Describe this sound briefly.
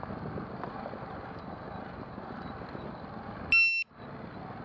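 Trial motorcycle being ridden down a rocky trail, heard from the rider's own camera: a steady rough rumble of bike, tyres on stones and wind.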